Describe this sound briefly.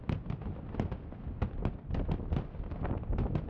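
Fireworks display: a dense barrage of shell bursts, many sharp bangs in quick succession over a continuous low rumble.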